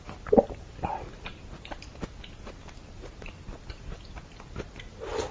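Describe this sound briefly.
Close-up eating sounds of pressure-cooked chicken in tomato sauce, taken straight from a plate held up to the mouth.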